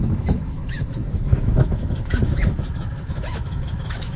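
Steady low rumble aboard a small fishing boat, with scattered clicks, knocks and a few short squeaks as a freshly caught cod is handled for measuring.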